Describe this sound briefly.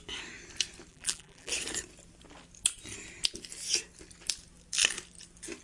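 A person chewing and biting food close to the microphone, with many small wet clicks and a few louder crunchy bites.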